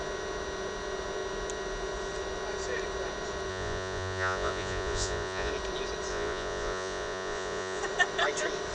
Tallinn, Baltijaam chemical toilet - Tallinn, Baltijaam chemical toilet (recorded w/ kessu karu)
hidden sounds, chemical pay toilet outside Tallinns main train station